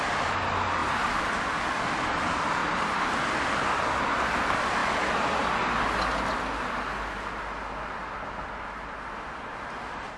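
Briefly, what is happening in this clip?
Road traffic noise of a car and a heavy truck driving past.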